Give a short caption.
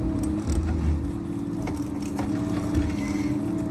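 Tigercat tracked forestry machine's diesel engine running steadily, with a steady whine over the rumble and a few sharp knocks.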